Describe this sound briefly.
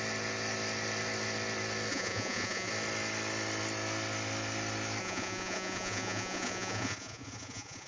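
Honda GX25 four-stroke engine on a Husqvarna T300RH cultivator running at high speed.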